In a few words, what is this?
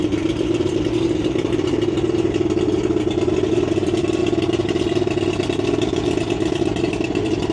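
outboard motor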